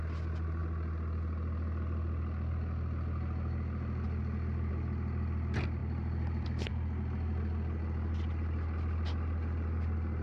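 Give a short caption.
A 1999 Dodge one-ton dually's 24-valve Cummins diesel idling steadily, with a few sharp clicks and knocks from the cab as the driver climbs in.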